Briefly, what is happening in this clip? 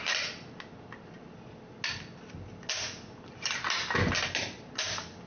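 Sharp metallic clicks and clacks, spaced irregularly, from handling the reassembled CZ 805 BREN rifle.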